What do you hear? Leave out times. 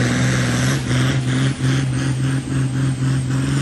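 John Deere farm tractor's diesel engine running flat out under load as it drags a weight-transfer pulling sled.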